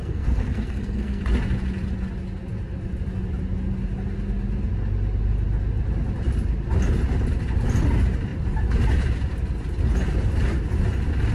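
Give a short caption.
City bus driving.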